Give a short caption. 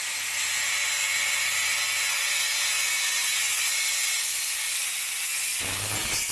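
A power cutting tool running steadily with a high whine and hiss as it cuts through a steel car coil spring, taking coils off to lower the car.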